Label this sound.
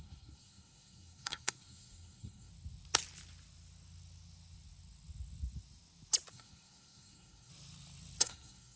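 whip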